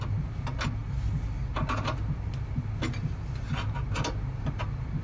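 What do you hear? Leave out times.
Irregular metallic clicking and rattling of a hand tool being worked at the car's wheel, over a steady low hum.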